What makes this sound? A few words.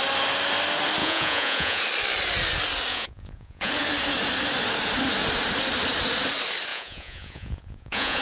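power tool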